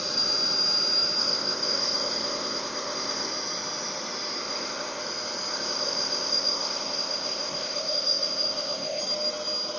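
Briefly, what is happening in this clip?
Bissell SpotClean Pro carpet extractor running steadily, its suction motor giving a high, even whine over a steady rushing noise as the hand tool extracts a car floor mat.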